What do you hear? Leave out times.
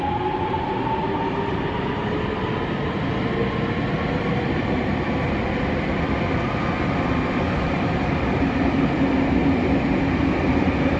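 Nagoya subway 6050-series train heard from inside the car.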